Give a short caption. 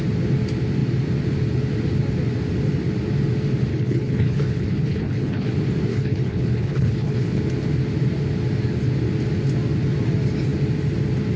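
Steady cabin noise of a Boeing 787 Dreamliner in flight: a low, even rumble of engines and airflow, with a constant hum running through it.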